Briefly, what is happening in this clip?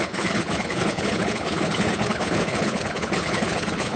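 A Super Corsair's large radial aircraft engine.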